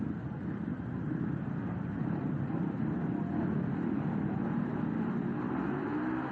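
Several speedway motorcycles' 500 cc single-cylinder engines running together at the starting tapes, blended into one dense engine noise, with revs rising and falling as the riders wait for the start.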